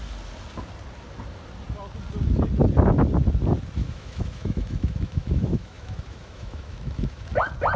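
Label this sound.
wildfire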